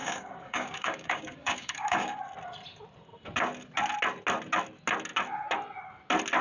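A gamecock pecking rice from a shallow metal basin: fast, irregular beak strikes on the metal, in quick runs of several taps with short pauses between.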